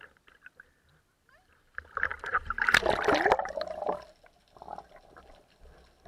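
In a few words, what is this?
water splashing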